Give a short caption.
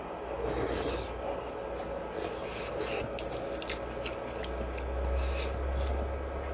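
Close-miked eating of fish cake soup: soft chewing clicks and a few breathy bursts of noise.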